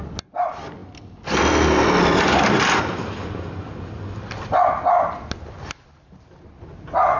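Cordless drill driving self-drilling tek screws back into a steel fence's top rail, in two runs of about a second and a half each, the second starting near the end. A dog barks twice in the middle.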